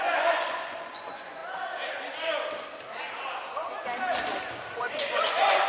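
Dodgeballs bouncing on a hardwood gym floor, with a few sharp bounces near the end, among players' voices.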